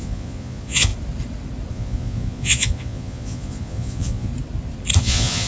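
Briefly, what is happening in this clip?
Small scissors snipping through crochet yarn vine ends.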